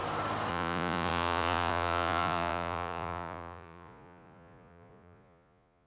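A city bus's engine running, steady for about three seconds, then fading away as it pulls off into the distance.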